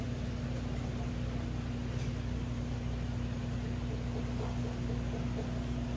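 1988 Isuzu Gemini's engine running steadily, a constant low hum with one steady tone.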